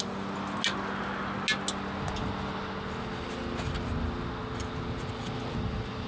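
Ceramic investment shell mold cracking as it cools around freshly poured bronze: two sharp, loud pings a little under a second apart, about a second in, over a steady low hum.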